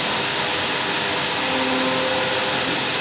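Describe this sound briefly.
Leadwell V30i CNC vertical machining centre milling brass with a small end mill under flood coolant: a steady hiss of coolant spray with a high steady whine.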